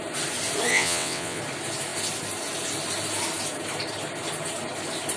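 Sliced onions sizzling in hot oil in a frying pan, a steady hiss as they start to fry.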